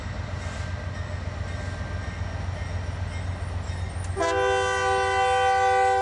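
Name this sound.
train horn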